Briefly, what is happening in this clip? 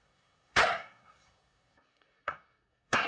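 A hammer strikes a wooden block held over a Land Rover swivel ball housing, driving a part into the housing.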